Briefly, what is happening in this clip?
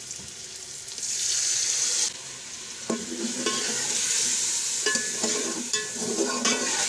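Beef pieces and spice masala sizzling in hot oil in a metal pot, while a metal spatula scrapes and knocks against the pot as the meat is stirred.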